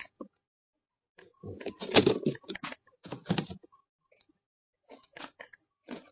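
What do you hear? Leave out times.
Wire-mesh rabbit cages rattling and clattering as rabbits are handled into them.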